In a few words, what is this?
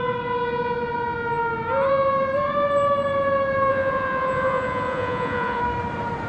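siren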